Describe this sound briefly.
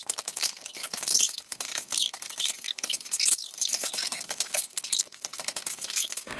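A dense run of small, sticky, crackling clicks, high in pitch with almost no low end: soft, wet pizza dough being kneaded, squeezed and pulled apart by hand.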